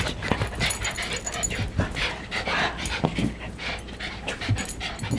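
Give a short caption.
Excited West Highland white terriers whimpering and yipping, mixed with many short clicks and scuffles.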